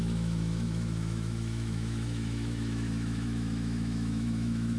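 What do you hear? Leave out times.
2019 Kawasaki Z1000R's inline-four engine idling steadily through an Orion slip-on muffler fitted with a dB killer with catalytic converter. The exhaust is still noisy, but the dB killer has cut down the loud, ear-hurting note.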